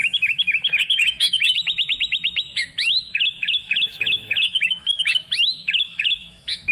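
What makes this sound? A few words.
bulbul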